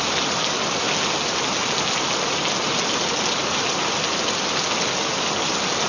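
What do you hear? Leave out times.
Steady rain falling: an even hiss with the patter of many drops, unchanging throughout.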